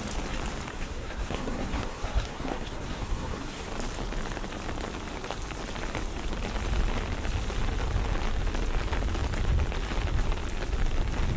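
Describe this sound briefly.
Steady rain falling, with a dense patter of drops on wet paving.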